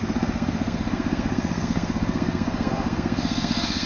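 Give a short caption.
Engine driving a portable circular sawmill running at a steady speed, with a fast, even pulsing beat.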